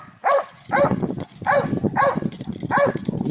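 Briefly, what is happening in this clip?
Large black dog barking at a bite-suited decoy while held back by its harness in protection training.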